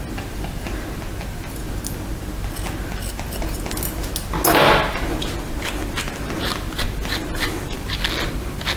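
Grooming scissors snipping a small mat out of a dog's leg fur, in quiet little cuts, with one louder brief sound about four and a half seconds in. In the second half, a slicker brush rakes through the fur in a run of short, scratchy strokes.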